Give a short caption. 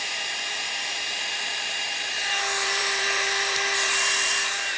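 Rotating hot-air styling brush running: a steady motor whine whose pitch steps up and down several times.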